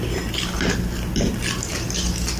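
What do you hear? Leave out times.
Close-up chewing of kwek-kwek, battered deep-fried eggs.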